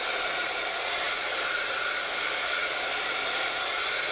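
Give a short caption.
Craft heat gun blowing steadily, a rush of air with a faint high whine, drying freshly applied paint on a mixed-media art page.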